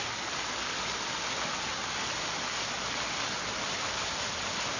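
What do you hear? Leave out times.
Water from a tiered stone fountain and its small jets splashing into the basin: a steady rushing hiss.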